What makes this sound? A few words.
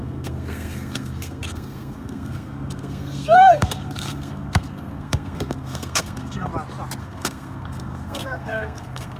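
basketball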